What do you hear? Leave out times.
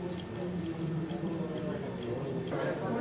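Spectators' voices talking and calling out, not as clear words.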